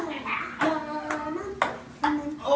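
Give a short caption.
Table-tennis rally on a dining table.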